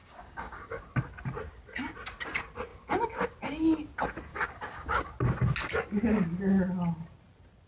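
A dog panting while it moves, with a run of quick clicks and knocks; the loudest knock comes about five seconds in.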